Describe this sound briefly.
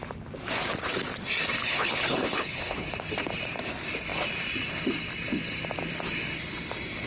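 Gear being handled in a fishing kayak: scattered small knocks and clicks.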